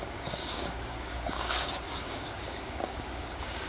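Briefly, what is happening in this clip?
Upturned paper cups being slid around on a padded fabric mat: a few soft scraping swishes with faint taps.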